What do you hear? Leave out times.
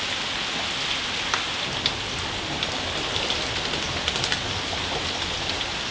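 Steady rain falling, a continuous hiss with scattered sharp taps of single drops striking nearby surfaces.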